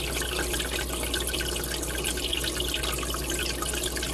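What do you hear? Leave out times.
Aquarium aeration: a column of air bubbles churning the surface of the tank, a steady trickling, splashing wash of water with a steady low hum underneath.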